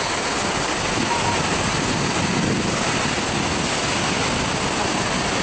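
Steady rushing of fast-flowing muddy water in a stone-lined channel, an even noise with no break.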